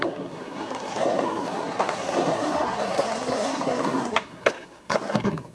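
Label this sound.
skateboard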